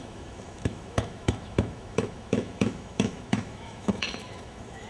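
The white face of a two-headed mallet tapping on brick pavers, about ten sharp taps at roughly three a second with a short pause before the last. The taps settle the neighbouring paver down so the sunken one can be pried up.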